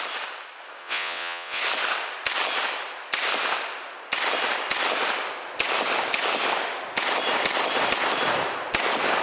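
Stern Defense 9mm AR pistol with a 6-inch barrel and flash can firing a steady string of 124-grain full-metal-jacket rounds, shots about half a second apart, each followed by a ringing tail. The steel targets at 50 yards clang with the hits.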